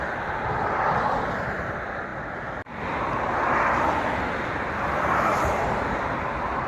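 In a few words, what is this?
road traffic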